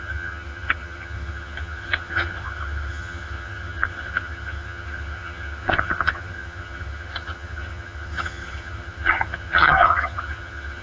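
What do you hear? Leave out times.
Muffled water sloshing and splashing against an action camera held at the surface on a pole, with scattered knocks and a steady high hum underneath.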